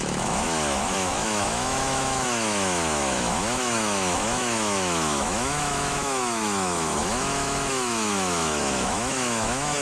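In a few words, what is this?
chainsaw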